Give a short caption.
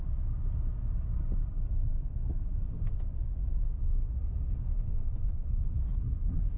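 Steady low road and engine rumble inside the cabin of a moving Mahindra XUV700.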